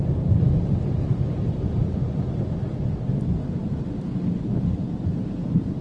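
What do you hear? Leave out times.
Car wash water jets and brushes pounding on a car in a steady, heavy rumble.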